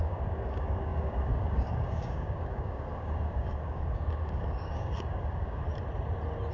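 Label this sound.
roller skates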